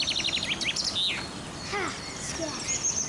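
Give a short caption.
Woodland birds singing over a steady faint background hiss.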